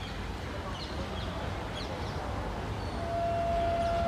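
Birds chirping over the low rumble of a passing train. About two and a half seconds in, a train horn starts a steady, single-tone blast that holds, and everything gets louder.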